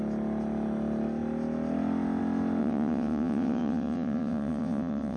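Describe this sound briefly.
ATV engine running under load as it tows a disc harrow through soil, its revs rising and falling again and again, with several brief drops in pitch.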